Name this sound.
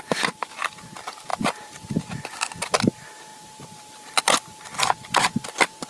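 digging tool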